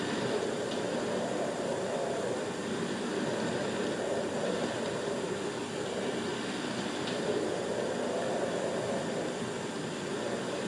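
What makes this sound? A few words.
wind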